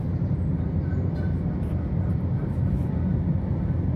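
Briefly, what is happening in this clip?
Manchester Metrolink tram running on the bridge beside the river.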